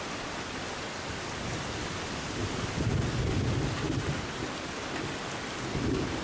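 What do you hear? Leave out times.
Heavy monsoon rain pouring steadily onto forest foliage.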